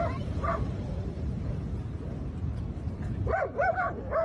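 A dog yipping and barking over the steady rush of surf: two faint calls near the start, then a quick run of four louder yelps about three and a half seconds in.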